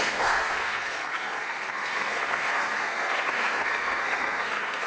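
Audience applauding, starting suddenly at the close of a speech and holding steady.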